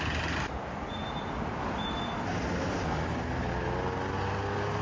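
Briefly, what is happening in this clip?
Street traffic: vehicle engines running and passing, loud and steady.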